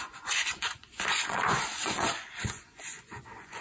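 Pages of a paperback picture book being turned and handled: irregular soft paper rustling and rubbing.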